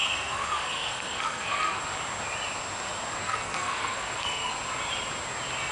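Several birds calling and singing in woodland: short whistled chirps and slurred notes, scattered and overlapping throughout. Faint occasional footsteps on a dirt path.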